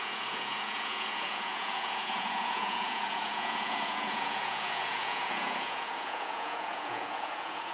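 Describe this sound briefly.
Robot vacuum cleaner running steadily: a constant motor whine over a hiss.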